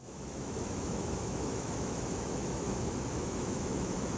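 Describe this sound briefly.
A swollen river in flood rushing through white-water rapids.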